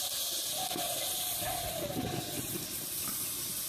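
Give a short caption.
Fish pieces and masala frying in hot oil in an aluminium kadai: a steady sizzle with a few sharp crackles.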